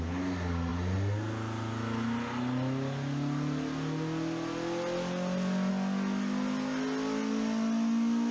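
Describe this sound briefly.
Ford Focus ST170's four-cylinder engine, on individual throttle bodies and a custom 2.5-inch exhaust, making a full-throttle pull on a rolling-road dyno.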